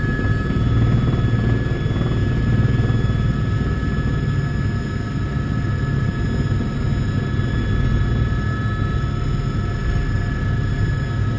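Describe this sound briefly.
Helicopter in flight heard from inside the cabin: a steady low rotor rumble with a steady high whine over it.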